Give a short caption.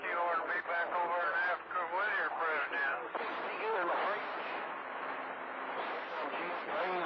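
Men's voices received over a CB radio on distant skip, muffled and unintelligible through the band noise, with the narrow sound of an AM receiver.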